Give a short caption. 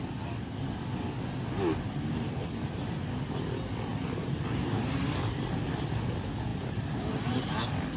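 A pack of enduro dirt bikes passing close by, many motorcycle engines running together in a dense, steady sound.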